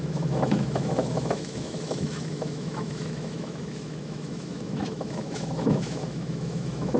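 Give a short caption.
A 4x4's engine running steadily at low revs as it crawls over rough ground, with frequent knocks and rattles from the vehicle over the top.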